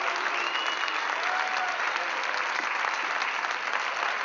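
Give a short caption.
Theatre audience applauding, steady clapping with a few voices calling out over it.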